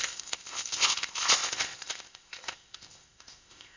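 Foil trading-card pack wrapper crinkling as it is torn open and pulled off the cards. The crinkling comes in several irregular strokes, loudest in the first two seconds, then fades to a few faint rustles and clicks.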